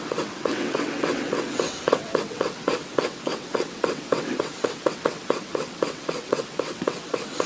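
Crayola school colored pencil scratching faintly on paper in a steady run of short, quick strokes, about three to four a second: light hatching to build up fine baby hair.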